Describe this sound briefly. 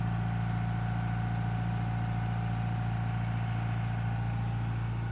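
John Deere diesel power unit running steadily at about 1,900 rpm, driving a deep-well irrigation pump.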